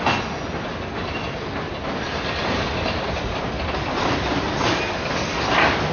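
Freight train of covered hopper cars rolling across a steel girder bridge: a steady rumble of wheels on rail, broken by a few sharp wheel clacks, the loudest about five and a half seconds in.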